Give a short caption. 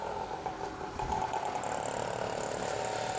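Road traffic going by.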